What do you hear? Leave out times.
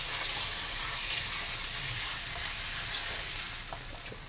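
Chilli sauce sizzling hard in hot oil and frying garlic in a wok as it lands in the pan, stirred with a spatula that ticks faintly against the wok now and then.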